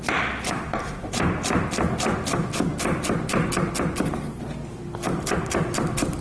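Wide-bladed kitchen knife finely chopping shredded cabbage on a wooden cutting board: quick knocks of the blade on the board, about four or five a second, thinning briefly a little past the middle.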